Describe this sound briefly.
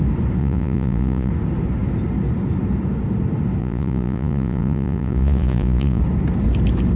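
Boeing 737-800 cabin noise on final approach: a steady rumble from its CFM56-7B engines.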